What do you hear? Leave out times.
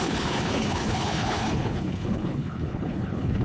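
Quad (ATV) engine running under throttle.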